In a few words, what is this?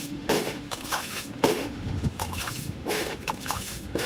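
water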